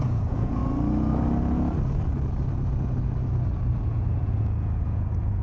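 Yamaha XV950R's air-cooled V-twin engine running as the motorcycle rides slowly, rising in pitch as it picks up speed in the first couple of seconds, then holding a steady drone.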